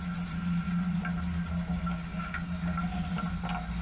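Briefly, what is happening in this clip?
Ice rink ambience: a steady low hum with a few faint, scattered clicks and knocks.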